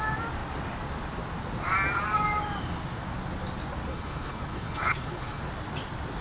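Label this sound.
cat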